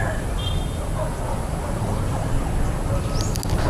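The held end of a rooster's crow, cutting off just after the start. A steady low rumble follows, with a few sharp clicks about three and a half seconds in.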